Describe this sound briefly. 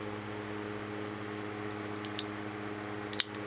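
Push-button automatic folding knife clicking sharply as its spring-driven blade is fired and handled.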